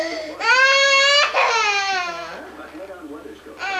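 Toddler crying loudly in high-pitched wails: a sustained cry from the start that falls in pitch and trails off after about two and a half seconds, then a short cry again near the end.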